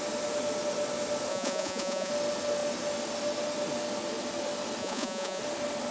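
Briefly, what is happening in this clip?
Steady hum and hiss of running machinery in a machine shop, with a constant mid-pitched whine over it.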